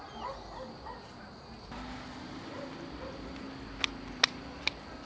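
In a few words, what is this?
vehicle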